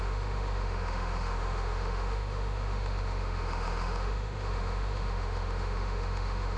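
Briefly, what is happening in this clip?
Log truck's diesel engine running steadily while it drives the hydraulics of its self-loading knuckle-boom crane, loading logs. A higher whine swells briefly several times as the crane is worked, with a few faint knocks.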